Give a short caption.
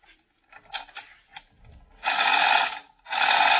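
Manual chain hoist worked by hand-chain pulls, each pull a short burst of ratchet clicking and chain rattle.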